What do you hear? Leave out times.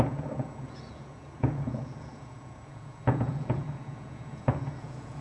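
Aerial firework shells bursting some way off.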